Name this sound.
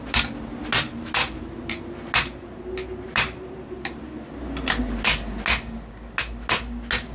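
hammer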